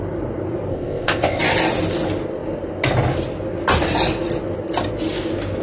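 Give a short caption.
Metal spatula scraping and knocking against an aluminium kadai as dry-roasting chana dal is stirred, the dry lentils rattling in the pan.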